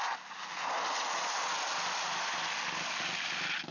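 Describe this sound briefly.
Rally cars, among them Ford Fiesta R5s and a Subaru Impreza, passing one after another at full attack on a gravel stage. The engines rev up and drop back through repeated gear changes, and loose gravel sprays and hisses off the sliding tyres.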